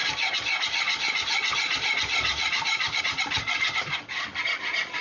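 Wire whisk scraping round a saucepan of thick satay sauce in quick, even strokes, several a second, with a brief slackening about four seconds in.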